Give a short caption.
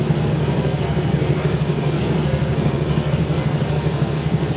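Deutz diesel engine of a 150 kVA silent generator set starting.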